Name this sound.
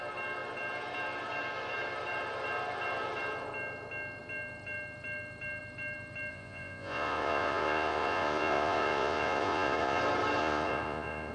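train horn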